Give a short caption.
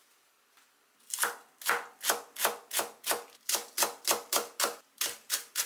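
Kitchen knife chopping a Korean green onion (daepa) on a cutting board.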